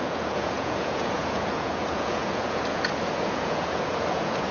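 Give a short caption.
Steady rush of flowing river water, with a few faint clicks over it.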